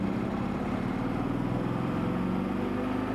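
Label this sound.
golf cart engine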